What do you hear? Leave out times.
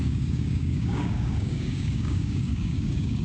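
A crowd of motorcycle engines running together at idle, with throttles blipped now and then.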